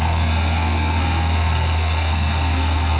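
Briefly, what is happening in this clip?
Crawler tractor's diesel engine running at a steady speed while the bulldozer pushes soil and brush with its blade.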